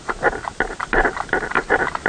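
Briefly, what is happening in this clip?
Horses' hooves clip-clopping on a wet tarmac lane.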